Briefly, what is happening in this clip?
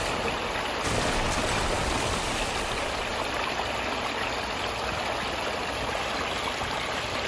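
Water from a small pondless waterfall spilling over stone ledges and down a short rocky stream: a steady, loud rush of splashing water.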